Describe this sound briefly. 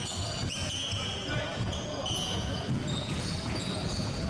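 Sounds of a basketball game in play in a gym: a ball being dribbled on a hardwood court and players' voices calling out, echoing in the hall.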